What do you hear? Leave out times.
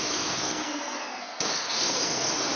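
Active 2.0 electric pressure washer spraying a high-pressure water jet from its gun: a steady loud hiss with a faint motor hum.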